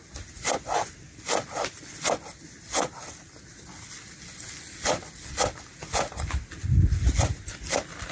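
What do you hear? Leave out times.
Cleaver chopping fresh green herbs on a wooden cutting board.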